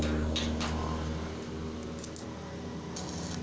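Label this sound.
metal clinks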